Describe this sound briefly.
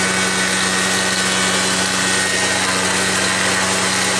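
Bench-top spindle moulder (wood shaper) running steadily, its spinning cutter head milling the edge of a wooden board as the board is fed past it, with a constant motor hum under the noise of the cut.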